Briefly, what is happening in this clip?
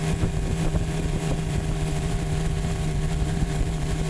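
An 8 hp outboard motor on a small Gheenoe canoe-style boat running at a steady cruising speed.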